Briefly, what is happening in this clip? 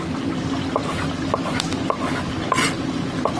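Large kitchen knife chopping tomatoes on a wooden board.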